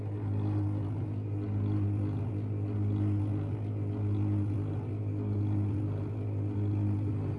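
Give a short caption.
Homemade diamond faceting machine running: a steady motor hum from the spinning metal lap wheel, with the faceting head holding a diamond against the lap. The hum wavers slightly in a regular way.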